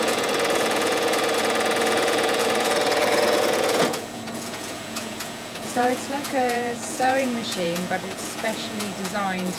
This is Sandra Johnson talking about linking machine-knitted pieces together after they have come out of the Shima machine. The linking machine has loads of tiny hooks, which each take one stitch from the knitting. The pieces are then sewn together through these stitches by the linking machine. Sandra is explaining how the cardigan she is working on will be joined together, and I am asking her about the whole process. In the background, the shima machine churns on. This is where Sandra works as a linker; she also has a croft in Yell and her own flock of Shetland sheep. I loved meeting Sandra, who has a hand in every part of the wool industry here on Shetland, from growing the wool at the start, to seaming up knitted garments at the end. Recorded with Audio Technica BP4029 and FOSTEX FR-2LE.
Shetland, Shetland Islands, UK